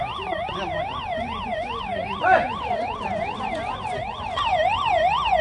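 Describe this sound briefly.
An emergency vehicle's siren on a fast yelp.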